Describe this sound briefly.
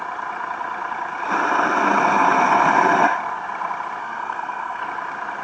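Steady mechanical hum of a boat's motor heard underwater.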